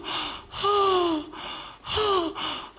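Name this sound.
gasping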